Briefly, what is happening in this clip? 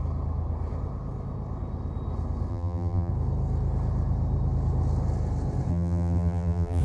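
Freight train of double-stack container well cars rolling past at close range, a loud steady low rumble.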